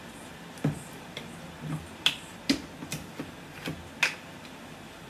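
About seven sharp, irregularly spaced clicks and pops from handling a plastic squeeze bottle of mayonnaise and a small glass shaker over a bowl of macaroni salad.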